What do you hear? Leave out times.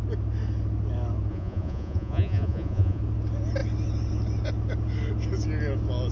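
Car cabin drone while driving.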